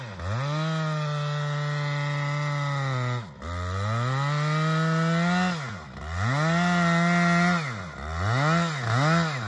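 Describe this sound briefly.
Stihl MS 881 chainsaw's 121 cc two-stroke engine at full throttle, cutting through a maple log.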